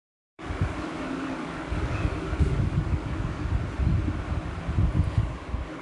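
Steady background room noise with an uneven low rumble, starting about half a second in, under a still title slide before the lecture begins.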